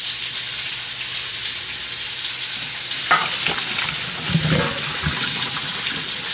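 Boiled potatoes and their hot water poured from a saucepan into a stainless-steel colander in the sink, with a short metal knock about three seconds in. Under it runs a steady sizzling hiss of lamb chops frying.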